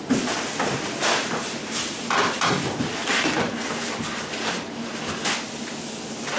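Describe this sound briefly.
Blue shop paper towels wiping and rubbing across the sanded, cured epoxy countertop surface, in a series of irregular swishes.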